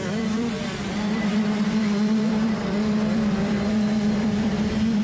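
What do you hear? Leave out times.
Yamaha YZ65 single-cylinder two-stroke dirt bike engine revving hard through the gears off the starting gate.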